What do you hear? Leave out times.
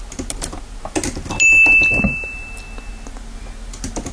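Typing on a computer keyboard, with irregular key clicks throughout.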